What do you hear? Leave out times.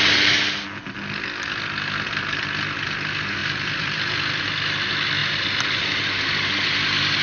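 H0-scale model trams running on a layout's track: small electric motors whirring and metal wheels rolling on the rails, with an odd click as a wheel passes a rail joint or point.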